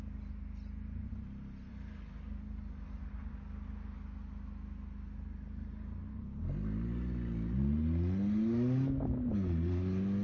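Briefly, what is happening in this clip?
Chevrolet Corsa's engine droning steadily at low revs while cruising.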